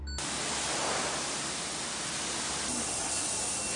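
Car-wash equipment producing a loud, steady rushing hiss that cuts in abruptly after a brief low hum about half a second in, and gets brighter and harsher about three seconds in.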